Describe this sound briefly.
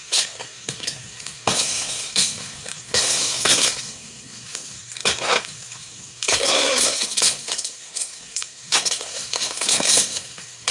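Irregular sharp chops, cracks and crunches as a long-handled pruning blade hacks old frond bases off an oil palm trunk, with dry cut fronds crackling. The strokes come unevenly, some in quick clusters.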